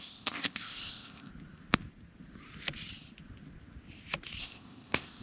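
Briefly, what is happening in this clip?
A knife slicing button mushrooms on a split-log board: short crisp cuts through the mushroom and sharp irregular clicks as the blade reaches the wood, repeated slice after slice.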